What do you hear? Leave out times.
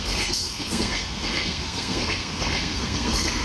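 Express passenger train of LHB coaches running through a station at speed on the nearest track.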